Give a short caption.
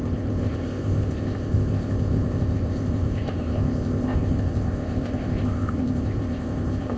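Brastemp Ative 9 kg (BWL09B) washing machine spinning after draining its rinse water, a steady motor hum.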